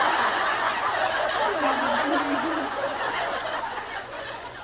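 Two women laughing, breathy and continuous, dying away near the end.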